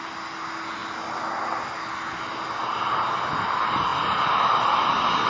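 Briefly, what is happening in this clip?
Boeing 737 on final approach, gear down, its twin jet engines growing steadily louder as it comes closer.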